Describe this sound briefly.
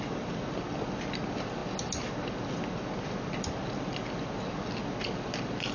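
Close-up mouth sounds of chewing crispy fried chicken.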